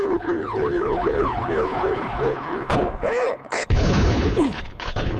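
Police siren yelping, its pitch sweeping up and down about three times a second, then a single sharp shot-like crack about three seconds in, followed by a loud burst of noise that slowly fades.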